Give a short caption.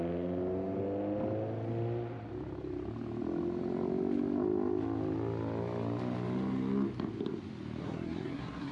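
Cars leaving a car show pulling away one after another, their engines and exhausts climbing in pitch as they accelerate, several times over.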